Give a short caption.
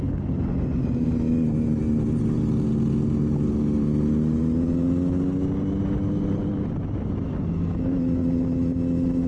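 Triumph Street Triple's inline three-cylinder engine through a Leo Vince GP aftermarket exhaust, under way. The revs climb several times and drop back at each gear change.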